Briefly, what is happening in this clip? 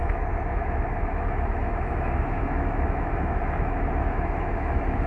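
EMD G26 diesel-electric locomotive standing close by with its engine idling: a steady, deep running sound with a constant hum, unchanging throughout.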